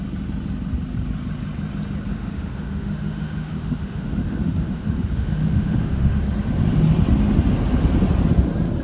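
Car engine running at low speed with road rumble, growing louder in the second half.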